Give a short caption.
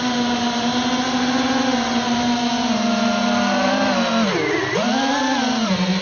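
FPV mini quadcopter's brushless motors and propellers whining, heard from the camera on board.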